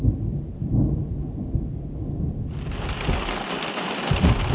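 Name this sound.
thunderstorm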